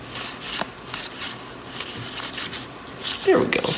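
Pokémon trading cards rustling and flicking softly against each other as a hand of cards is leafed through, with a few faint ticks. A brief vocal sound near the end is louder than the cards.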